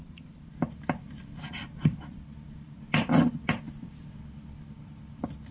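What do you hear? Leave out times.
Table knife and fork cutting an egg-filled tomato slice on a bamboo cutting board: a few light clicks and taps of metal on the wood.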